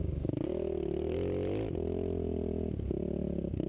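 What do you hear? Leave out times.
Off-road vehicle engine running under way on sand, its pitch rising and falling repeatedly as the throttle is worked.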